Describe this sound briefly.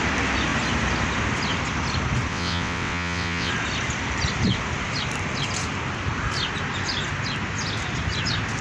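Many small birds chirping in the trees, with dense short overlapping chirps over a steady background hiss.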